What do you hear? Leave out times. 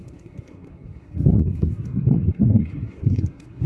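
Branches being snapped and pulled off a tree by hand: sharp cracks and twig rustling.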